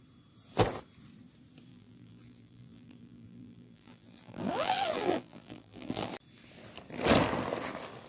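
A single thud about half a second in, then the zipper of an Eiger tent's nylon carry bag being pulled open, with nylon rustling, in two long strokes as the tent is unpacked.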